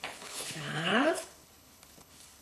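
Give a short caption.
Measuring cup scooping bread flour out of a paper flour bag and tipping it into a stainless steel mixing bowl: paper bag rustling, scraping and soft knocks.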